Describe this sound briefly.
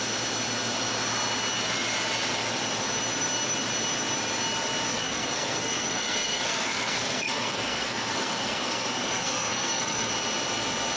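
Hermle C42 five-axis CNC machining center running in a machine shop.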